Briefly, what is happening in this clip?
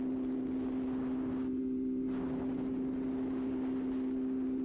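Motorcycle engine running at a steady cruising speed, with an even, unchanging hum.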